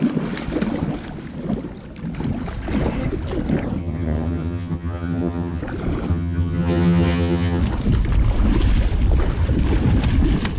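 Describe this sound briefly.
A hooked coho salmon splashing and thrashing in shallow river water as it is played toward the bank.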